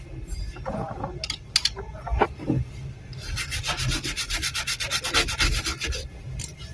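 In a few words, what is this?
brush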